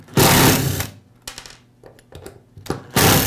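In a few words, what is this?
screwdriver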